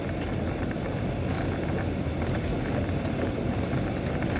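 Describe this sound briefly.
Car driving on an unpaved gravel road, heard from inside the cabin: a steady rumble of tyres and engine, with gravel crackling and ticking against the car.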